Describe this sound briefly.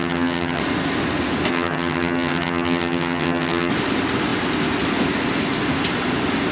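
Handheld leaf blower running steadily, blowing off a combine.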